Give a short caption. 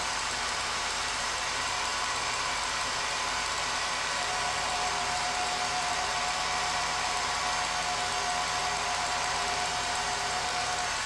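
Film projector running: a steady mechanical whir of motor and fan, with hiss and a thin hum tone that fades in and out a few times.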